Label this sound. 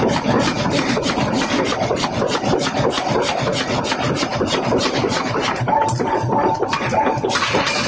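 forging hammer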